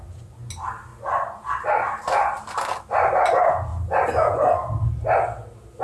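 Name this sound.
dog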